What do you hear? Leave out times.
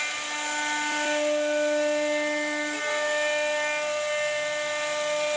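CNC router spindle whining at a steady high speed as its bit carves into wood, with a hiss of cutting underneath; the whine's overtones swell and fade as the load on the bit changes.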